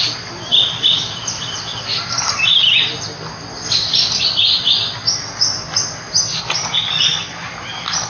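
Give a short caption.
Birds chirping: many short, high calls coming in clusters, with a single sharp click late on.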